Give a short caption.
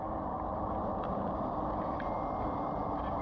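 Steady street traffic and riding noise from a moving electric bike, with the low hum of vehicle engines rising and falling as they pass.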